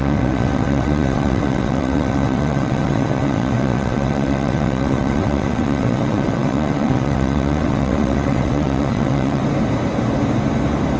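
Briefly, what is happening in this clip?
Cabin noise of a Boeing 757-300 climbing after takeoff, heard at a seat beside the wing and engine: a steady low jet-engine roar.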